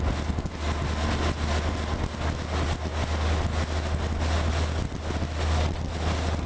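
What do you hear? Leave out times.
Military-style jeep driving at road speed: a steady low engine hum, with wind buffeting the hood-mounted microphone and many small rattles.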